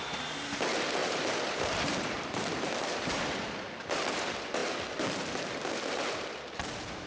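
Aerial firework shells bursting one after another at about one a second, each bang trailing off in a rolling echo; the bangs stop about six and a half seconds in and the rumble dies away.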